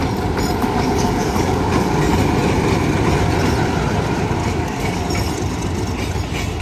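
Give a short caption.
Vietnam Railways D13E diesel-electric locomotive and its train approaching.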